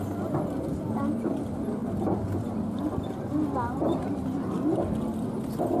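Hoofbeats of a pair of carriage horses on the move, with a few sharp knocks about a second apart, under background voices talking.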